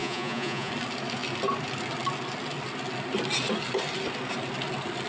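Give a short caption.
Steel spoon stirring okra fry in a pot, with repeated scrapes and knocks against the metal over a steady frying sizzle.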